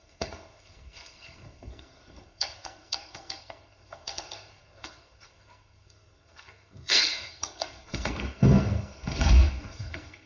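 Plastic parts of an electric paint sprayer being handled and fitted together: hose, paint cup and body knocking against each other. Sparse faint clicks at first, then a run of louder plastic knocks and thumps from about two-thirds of the way through.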